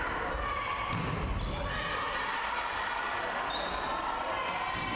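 A volleyball being hit during a rally in an echoing sports hall, with hits about a second in and near the end, over steady voices of players and spectators.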